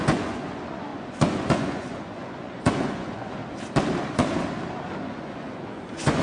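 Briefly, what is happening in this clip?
Aerial firework rockets (cohetes) bursting: about ten sharp bangs at irregular intervals, each trailing off in an echo.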